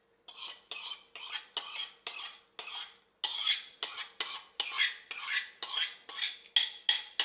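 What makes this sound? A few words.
spoon scraping bowl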